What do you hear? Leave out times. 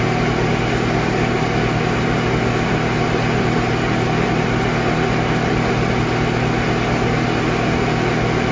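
Electric fireplace running: a faint, steady mechanical hum with a few even tones over a light hiss, with no crackle of real fire.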